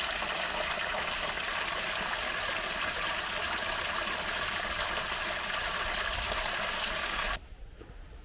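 Steady rush of running water from a small stream. It cuts off abruptly near the end.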